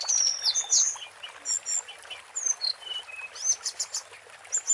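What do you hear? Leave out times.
Tledekan gunung, a blue flycatcher, singing a continuous stream of fast, high twittering phrases, chirps and trills with no pause, over a steady faint hiss.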